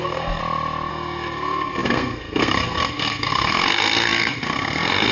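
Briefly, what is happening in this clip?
Quad ATV engine revving hard and easing off as it is ridden over rough, muddy trail, with frequent clattering knocks from the machine.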